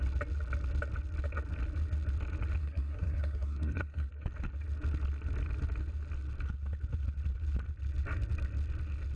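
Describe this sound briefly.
Wind buffeting an action camera's microphone as a mountain bike rolls fast along a dirt trail.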